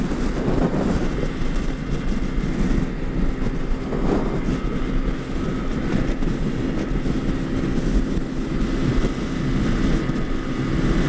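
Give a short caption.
Scooter engine running at a steady highway cruise, a constant drone under wind rushing over the microphone and road noise.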